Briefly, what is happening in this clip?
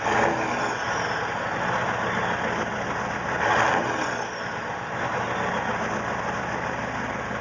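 A 1995 Chevy pickup's 6.5-litre turbo-diesel V8, straight-piped from the manifold back through chrome stacks, idling and being revved in short blips.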